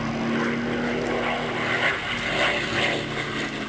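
Propeller aircraft engine running at a steady drone, beginning to fade out near the end.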